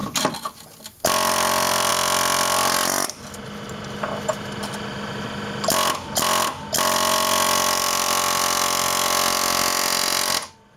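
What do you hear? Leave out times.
Air chisel hammering on a stuck stabilizer-bar-to-lower-control-arm bolt, driving it out as it starts to move.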